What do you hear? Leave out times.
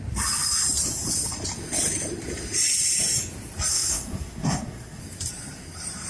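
Freight cars of a long manifest train rolling past on a curve: a steady rumble of steel wheels on rail.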